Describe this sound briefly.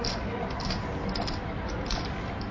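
Poker chips clicking.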